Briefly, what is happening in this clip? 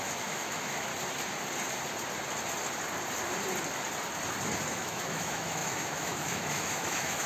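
Rain falling steadily, an even hiss that holds at the same level without let-up.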